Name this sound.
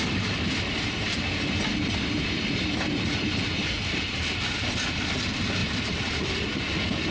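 train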